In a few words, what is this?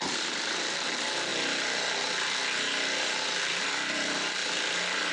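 motor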